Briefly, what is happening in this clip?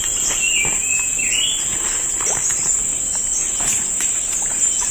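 A steady, high-pitched drone of insects runs unbroken throughout.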